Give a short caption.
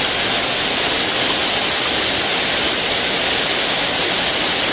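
Steady, even hiss with no breaks or changes; no separate eating sounds stand out above it.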